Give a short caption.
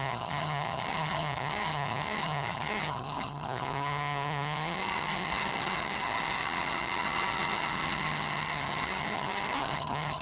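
RC jet boat's Zenoah two-stroke gas engine running very loud right beside the microphone.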